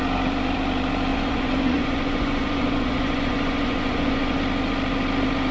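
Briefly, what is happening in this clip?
Tractor diesel engine running steadily while the front loader lifts a heavy implement.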